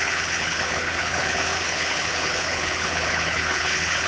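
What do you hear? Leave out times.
Valmet 911.1 X3M forest harvester running steadily as it works a log with its Waratah 470 harvester head, with a steady higher whine over the engine.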